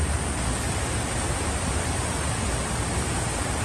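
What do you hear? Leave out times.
Steady rush of water from a small waterfall cascading down over rocks.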